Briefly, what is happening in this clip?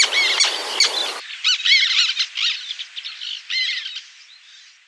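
Black terns calling: many short, repeated, arched calls.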